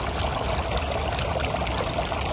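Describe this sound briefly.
Backyard water fountain running, water trickling and splashing steadily.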